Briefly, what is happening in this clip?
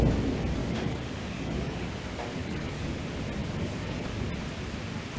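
Thunderstorm: steady heavy rain hissing.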